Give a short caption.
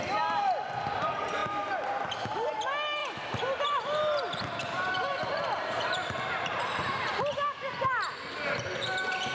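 Basketball shoes squeaking on a hardwood court again and again throughout.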